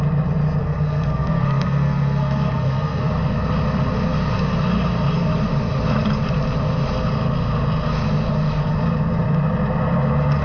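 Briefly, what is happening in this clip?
The engine of an off-road side-by-side vehicle running steadily under load while driving over sand. Its pitch rises and falls as the throttle changes.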